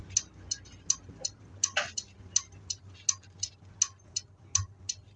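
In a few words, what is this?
turn signal relay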